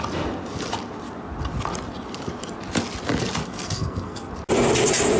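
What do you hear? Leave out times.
Cardboard packaging and accessories being handled, with scattered clicks, knocks and rustling.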